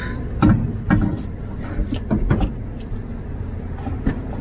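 A handful of sharp clicks and knocks, the loudest about half a second in, from handling a sink tap and its plastic supply pipes while working at cutting one off. A low steady rumble sits underneath.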